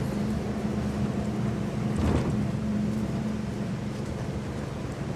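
Vehicle engine running steadily as it drives along a dirt trail, a low drone with one thump about two seconds in.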